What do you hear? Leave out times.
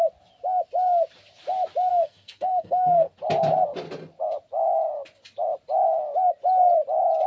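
Two spotted doves cooing back and forth in a cooing duel, a steady run of short cooing notes.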